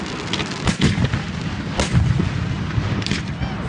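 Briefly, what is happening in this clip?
Fireworks display: aerial shells bursting in a rapid, irregular series of sharp bangs, over a steady low rumble.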